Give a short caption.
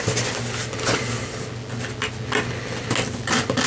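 Cardboard and plastic packaging of a Funko Pop box being handled and opened.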